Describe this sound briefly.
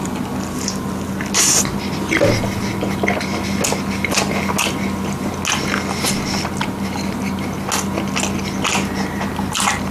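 Close-miked chewing and biting of pizza crust: irregular crisp crunches and wet mouth clicks.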